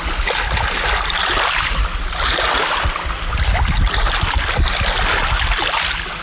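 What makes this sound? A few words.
water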